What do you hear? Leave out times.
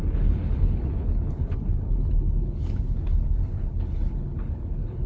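Cabin noise inside a 2014 Hyundai Sonata Hybrid driving slowly on wet pavement: a steady low rumble of tyres and drivetrain.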